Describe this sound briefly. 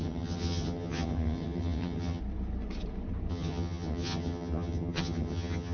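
A boat's engine running steadily at idle, a low, even drone, with scattered clicks and rustles from handling fishing line and gear.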